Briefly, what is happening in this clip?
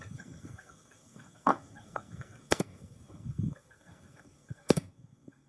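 Scattered sharp knocks and clicks of pine boards being handled and set down on a wooden table.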